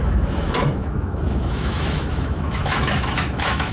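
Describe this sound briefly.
Cardboard box of cookie dough being opened and handled on a counter: a few sharp knocks and clicks.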